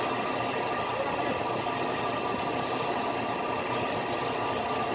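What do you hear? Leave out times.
Fishing boat's engine running steadily, an even drone with a constant pitch.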